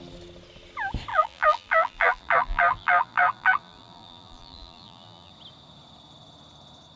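Wild turkey calling: a run of about ten quick notes over roughly three seconds. A faint, steady, high insect-like buzz continues after the calls and fades out near the end.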